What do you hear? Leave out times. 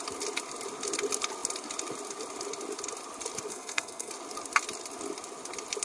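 Underwater crackle of a coral reef.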